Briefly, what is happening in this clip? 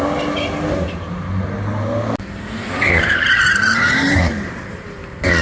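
A car's engine revving hard.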